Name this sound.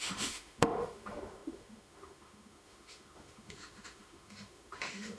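brush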